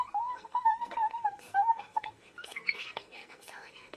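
A woman's voice, sped up into a high, chipmunk-like pitch, whining and muttering in wavering, unintelligible phrases for about two seconds. Soft clicks and rustles follow.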